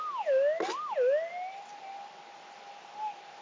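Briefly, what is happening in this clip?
Minelab GPX 6000 metal detector's steady threshold hum.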